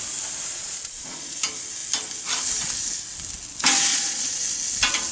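T-bone steak sizzling hard on the hot grate of a sear box, with a metal spatula scraping and clinking against the grate. About three and a half seconds in, the flipped steak drops back onto the grate and the sizzle surges loudly, then settles.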